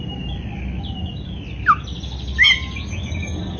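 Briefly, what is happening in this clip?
Oriental magpie-robin singing.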